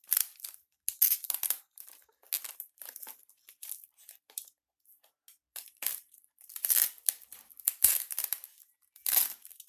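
Plastic air-column cushion wrap crinkling and rustling in irregular bursts as it is cut open with a utility knife and handled, with one sharp knock about eight seconds in.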